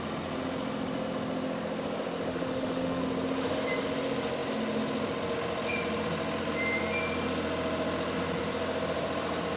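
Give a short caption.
Diesel engine of a Pemberton tourist tram running at a steady pitch as the tram travels along the line, a continuous drone.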